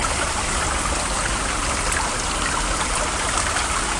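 Water running steadily over rocks in a small backyard pond stream.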